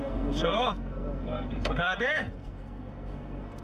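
Steady low rumble inside a vehicle's cabin, with a man's voice speaking briefly over it twice.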